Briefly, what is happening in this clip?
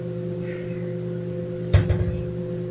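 Dishes and metal utensils clinking and clattering as a dishwasher rack is unloaded, over a steady hum.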